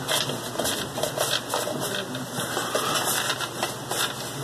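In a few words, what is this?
washer parts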